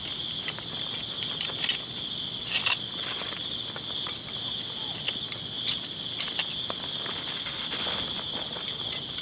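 Steady chorus of insects chirring, with scattered sharp clicks and taps throughout.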